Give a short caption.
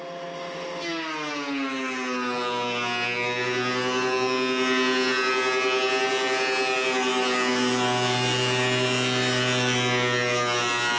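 Delta Shopmaster benchtop thickness planer running and planing a board.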